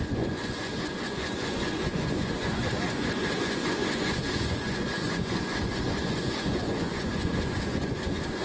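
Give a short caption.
Kaman HH-43 Huskie helicopter running on the ground with its intermeshing twin rotors turning.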